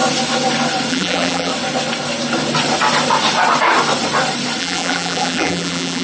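Wooden spoon stirring and scraping a thick tomato-and-onion sauce in a pot over the heat, with a steady sizzle underneath. A few louder scraping strokes come in the middle, and a single sharp tap near the end.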